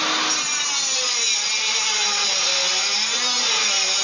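Grinder with a cut-off wheel slicing through the sheet-steel windage tray of an LS swap oil pan, trimming it along a marked line. The wheel runs steadily, its whine wavering in pitch as it bites into the metal.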